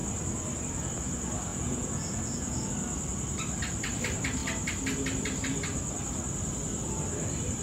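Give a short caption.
Steady high-pitched chorus of crickets.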